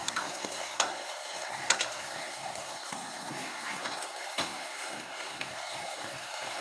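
Shelled snails with onion sizzling steadily in hot oil in an iron kadai, with a few sharp clicks scattered through the frying.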